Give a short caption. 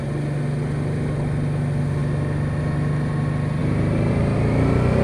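Honda Deauville NT650V's V-twin engine pulling hard under acceleration.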